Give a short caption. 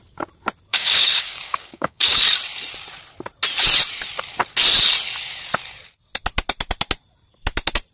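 Hand-tool work on teak boards.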